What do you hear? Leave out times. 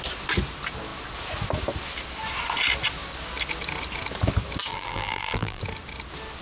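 A kitten playing with small plastic balls: scattered light taps, knocks and scuffling.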